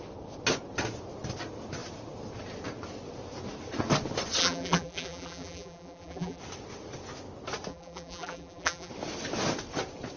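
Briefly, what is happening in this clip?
Crinkling and rustling of foil heat-reflector sheets being laid out by hand on a tent floor.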